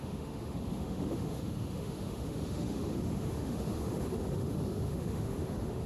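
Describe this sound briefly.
Sea surf.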